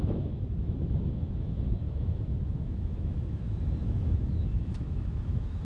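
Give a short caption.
Thunderstorm wind buffeting the microphone in a steady low rumble.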